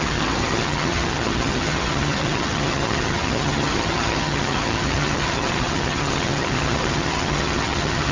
Aber Falls / Rhaeadr Fawr waterfall, recorded using a Zoom H4n recorder and Rode wind muff and tripod.